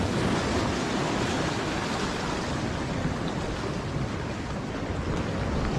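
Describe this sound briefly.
Sea surf washing and breaking over shore rocks.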